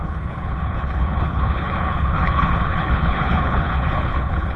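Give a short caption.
Riding noise from a bicycle picked up by a helmet camera.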